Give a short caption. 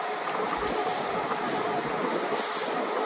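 Riding noise from an electric-assist bicycle: wind over the microphone and tyres on the road surface.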